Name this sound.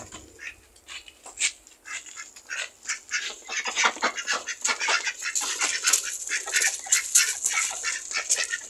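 duck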